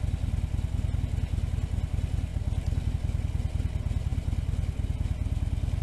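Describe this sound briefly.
Harley-Davidson touring motorcycle's V-twin engine idling steadily with a fast, even low pulse, left running to warm up and settle.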